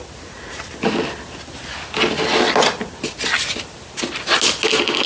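A small jar of Chalk Couture chalk paste being twisted open and handled: a series of soft, short scrapes and taps spread over several seconds, the loudest a little past the middle.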